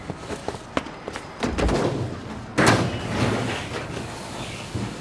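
A few light knocks, then a low thud, then one heavy slam about three seconds in that rings on for about a second.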